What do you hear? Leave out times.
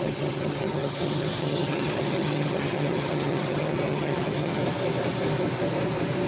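Metal lathe running with sandpaper and abrasive cloth held against a spinning steel drill press column, polishing it: a steady hiss of abrasive on steel over the lathe's running hum.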